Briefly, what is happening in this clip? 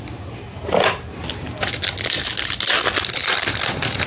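Foil wrapper of a trading card pack being torn open and crinkled by hand.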